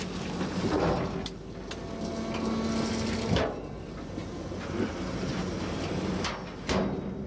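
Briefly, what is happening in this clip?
Railway workshop machinery running: a steady mechanical noise with a hum that comes in three spells, each stopping abruptly.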